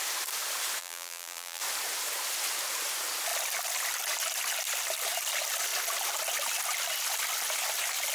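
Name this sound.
running water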